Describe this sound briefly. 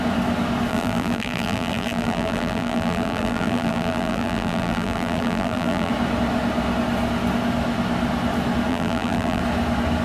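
Steady background hum in a small room, broken by a few sharp light clicks of thin steel wire and a small metal swivel being handled.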